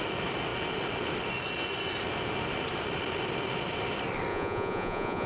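Table saw ripping a strip of MDF: a steady cutting noise from the blade, which turns duller about four and a half seconds in.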